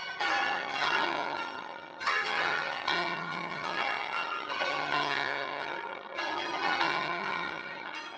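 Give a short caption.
The ten-bell church ring in D-flat, rung in the Veronese system: many bells striking one after another in quick, overlapping succession.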